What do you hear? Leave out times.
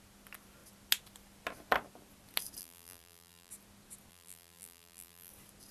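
Copic Ciao alcohol markers being handled: a few sharp plastic clicks.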